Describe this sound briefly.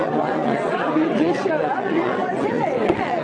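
Crowd chatter: many people talking at once, a steady mix of overlapping voices with no one voice standing out.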